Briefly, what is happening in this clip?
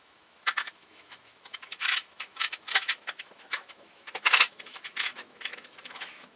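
Metal main bearing caps and bearing shells of a Dodge 5.7 HEMI engine clinking and clacking as they are handled and set onto the crankshaft in the block: an irregular scatter of sharp metallic clinks.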